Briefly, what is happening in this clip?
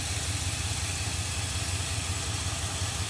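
A 2002 Chevrolet Silverado 2500HD's 6.0L gasoline V8 idling with a steady low rumble. One cylinder is misfiring because its ignition coil is failing.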